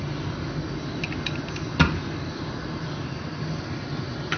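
Pot of chicken and chana dal boiling on a gas burner set high, a steady low rumble. A sharp knock about two seconds in, and a couple of clicks near the end.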